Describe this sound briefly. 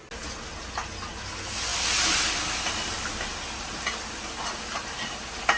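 Grated carrot frying in hot oil in an aluminium pot, sizzling steadily while a wooden spatula stirs it and knocks against the pot a few times.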